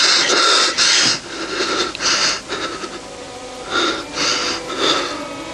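A wounded man breathing hard and ragged in pain: a quick run of heavy breaths at first, then a few separate gasps spaced about half a second apart.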